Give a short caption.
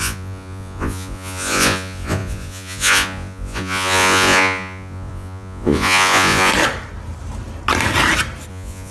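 Metal taping knife scraping joint compound into a crack in a plaster wall and working it on a metal mud pan.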